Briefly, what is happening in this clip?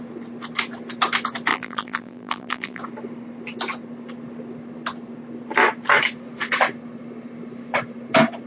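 Irregular light clicks and taps, in short runs like typing on a computer keyboard.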